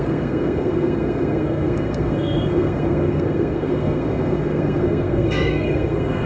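Aerial ropeway machinery running with a steady mechanical hum. A short high-pitched sound comes in about five and a half seconds in.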